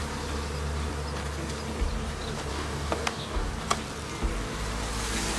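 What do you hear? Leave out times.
Honeybees buzzing steadily around an open hive, with a few sharp clicks as the hive tool pries a frame loose. A steady low rumble runs underneath.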